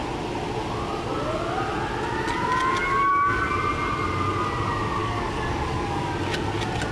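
A faint siren wailing, its pitch slowly rising and falling over a few seconds with overlapping sweeps, loudest about halfway through.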